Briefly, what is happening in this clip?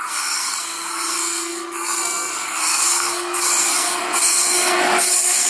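Electric passenger train passing close at speed. It is quieter on the approach.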